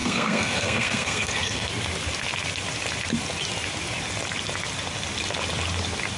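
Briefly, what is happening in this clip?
Chicken pieces deep-frying in hot oil in a steel kadai, a steady crackling sizzle, while a metal slotted spoon stirs them and lifts them out.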